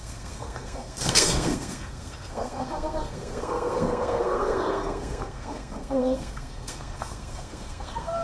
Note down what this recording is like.
WLD, Maybury State Park chicken coop